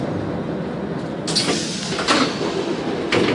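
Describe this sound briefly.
Sorefame/Bombardier ML90 metro train heard from inside the car, a steady rumble as it slows to a stop at a platform.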